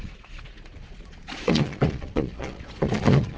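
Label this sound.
boat knocks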